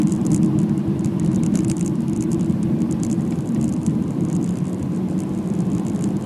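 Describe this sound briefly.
A car driving at steady speed, heard from inside the cabin: a continuous low engine and road rumble with a flickering high hiss over it.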